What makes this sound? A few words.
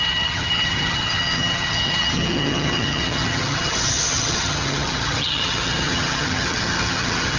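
machinery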